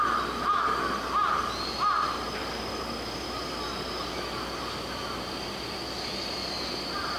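A bird giving four calls about two-thirds of a second apart, each one pitched and arched. After them a steady, high-pitched insect trill carries on alone.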